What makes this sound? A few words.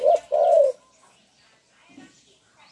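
spotted dove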